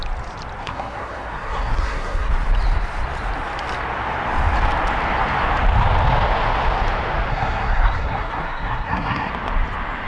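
Wind on the microphone outdoors: a steady low rumble, with a rushing noise that swells through the middle and fades again.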